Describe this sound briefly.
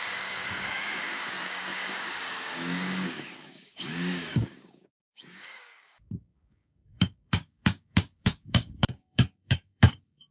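Electric drill boring out the remains of an old wooden handle lodged in a steel hammer head's eye.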